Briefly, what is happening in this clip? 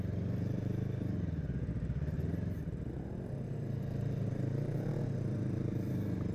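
FKM Falcon X400 motorcycle engine running at a steady speed.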